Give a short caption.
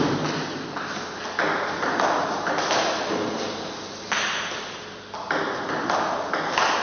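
Table tennis rally: the celluloid-type ball clicking off the rubber bats and bouncing on the table in a quick, steady rhythm, with a backhand topspin being played against backspin balls.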